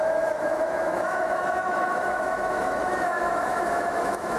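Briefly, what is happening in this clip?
Loud, steady, echoing din of an indoor pool during a water polo game: players splashing and voices calling, blended into one wash, with several sustained tones running through it.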